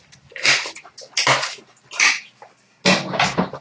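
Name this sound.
handling knocks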